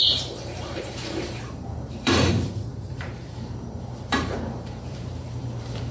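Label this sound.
dishes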